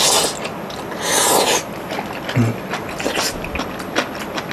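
A person slurping noodles from a bowl, two long slurps in the first two seconds, then chewing with small wet clicks.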